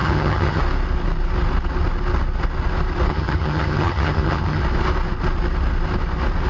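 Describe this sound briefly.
Steady noise of a vehicle on the move: a low rumble with an even hiss over it and a steady hum.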